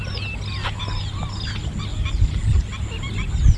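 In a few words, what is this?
birds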